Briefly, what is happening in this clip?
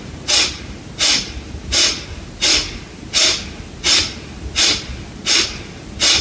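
Kapalabhati yoga breathing.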